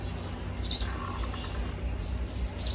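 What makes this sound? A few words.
bird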